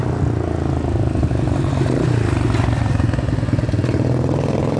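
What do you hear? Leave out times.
Motorcycle engine running on the move, with wind on the microphone.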